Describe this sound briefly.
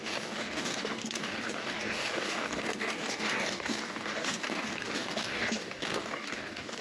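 Mountain bike rolling along a dry dirt trail, heard from a handlebar-mounted camera: a steady rush of tyre noise over dirt, dry leaves and sticks.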